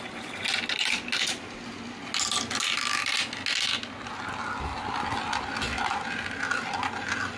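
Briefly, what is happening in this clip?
A glass marble running through a translucent plastic marble run: clattering and clicking in bursts as it drops through the tubes and pieces, with a long steady rolling whirr in between while it circles a plastic funnel.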